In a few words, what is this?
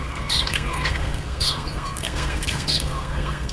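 chewing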